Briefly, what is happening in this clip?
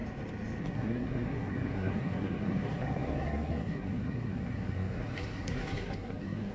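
Mercedes-Benz Citaro city bus diesel engine idling steadily.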